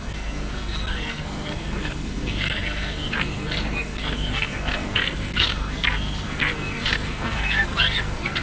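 Many birds chirping and calling in a dense, overlapping chorus of short high notes, thickest through the middle, over a steady low hum.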